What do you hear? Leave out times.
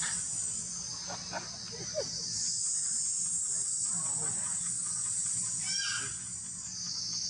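Insect chorus buzzing in a steady high band that swells and fades. It is overlaid by a few faint short chirps and squeaks.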